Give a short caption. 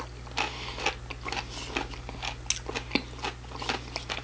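Close-miked chewing and biting of sauced, batter-fried shrimp and fries, with wet mouth smacks and many small sticky clicks.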